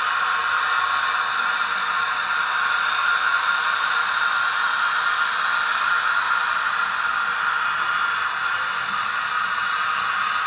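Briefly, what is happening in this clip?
Model DB class E 50 electric locomotive running slowly on the track: a steady whirring hiss from its motor, gears and wheels on the rails, with a faint hum of tones in it.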